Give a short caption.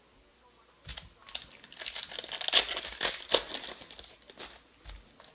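Foil wrappers of 2020 Panini Prizm Baseball card packs being torn open and crinkled by hand.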